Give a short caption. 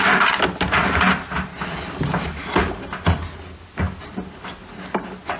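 Hands working inside an open tumble dryer, rubbing against wiring and knocking on its plastic and metal parts while feeling behind the drum for the drive belt: scattered taps and scrapes.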